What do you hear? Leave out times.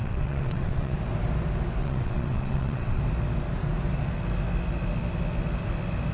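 Vacuum pump on a glass vacuum line running, a steady low hum with a faint high whine.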